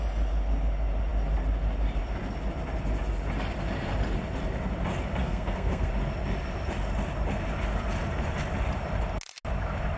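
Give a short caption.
Diesel-electric freight locomotives passing close by: a steady heavy rumble of engines and wheels on rail.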